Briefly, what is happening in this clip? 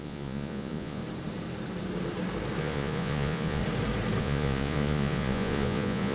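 Automatic car wash spraying water onto the car, heard from inside the cabin: a loud, steady hiss of spray over a low machine hum, swelling and easing as the wash moves.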